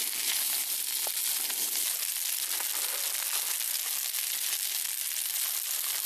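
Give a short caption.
Spaghetti with garlic cloves and chamnamul greens sizzling steadily in a frying pan on a camp gas stove as it is tossed with wooden chopsticks.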